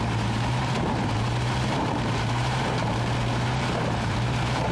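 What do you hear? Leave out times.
Large truck-mounted wood chipper running under load as it chews up whole tree trunks fed in by a crane grapple: a loud, steady machine and engine drone with a regular pulsing throb.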